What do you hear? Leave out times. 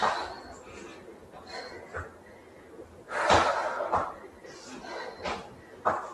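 A woman breathing hard from the exertion of weighted lunges: several short, faint exhalations with quiet gaps between.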